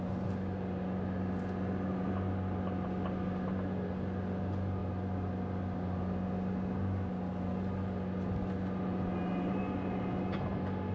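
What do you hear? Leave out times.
Skid steer's diesel engine running steadily at working speed, heard close up from the machine, with a few sharp knocks along the way.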